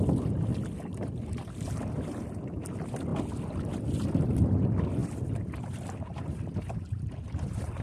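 Kayak paddling: a double-bladed paddle dipping and splashing on alternating sides, under a steady low rumble of wind on the microphone that swells and eases.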